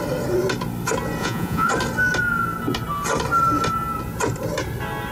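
Clocks ticking, quiet sharp ticks one or two a second at uneven spacing from several clocks. A thin, high whistle-like tone slides up and holds for about two seconds midway, then starts again near the end.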